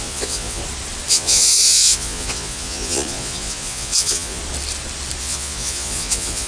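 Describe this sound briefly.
Satin ribbon rustling softly and small handling ticks as a ribbon bow is pinched and worked by hand.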